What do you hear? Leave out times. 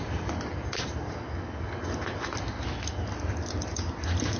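Handling noise from a zippered case of small metal tools.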